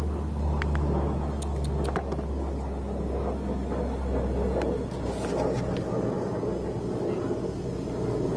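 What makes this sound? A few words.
vehicle engine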